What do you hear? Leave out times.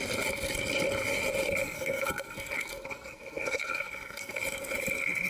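Muffled underwater scraping and rustling of hands digging into seabed sand, in irregular bursts over a steady hum.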